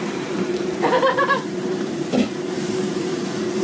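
Beef and long beans sizzling as they are stir-fried in a frying pan, with a utensil stirring through them and one sharp knock against the pan about two and a half seconds in. A steady low hum runs underneath.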